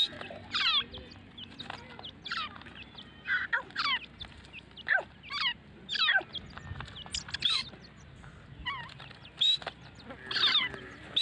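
Grey francolins calling: a run of short, sharp notes, each falling in pitch, repeated irregularly about once or twice a second.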